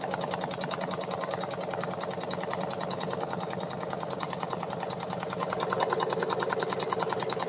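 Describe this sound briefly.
Richpeace automatic pattern sewing machine stitching upholstery fabric, its needle running at a fast, steady rate.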